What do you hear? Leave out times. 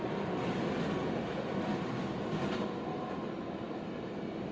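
Union Pacific freight train's wheels rolling over the rails with a clickety-clack.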